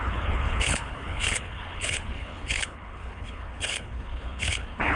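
A camera shutter firing about six times in a steady series, roughly one frame every half second or so, over a low steady background hiss that grows louder near the end.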